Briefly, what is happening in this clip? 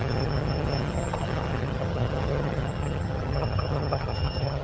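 Komatsu mini bulldozer's diesel engine running steadily under load as the blade pushes sand, with track clatter and short high beeps now and then.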